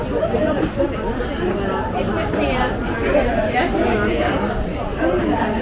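Indistinct chatter of several people talking at once around market stalls, no single voice standing out.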